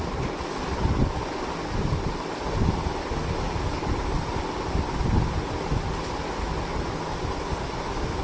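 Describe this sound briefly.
Wind noise buffeting the microphone: a low, uneven rumble that swells and falls in gusts.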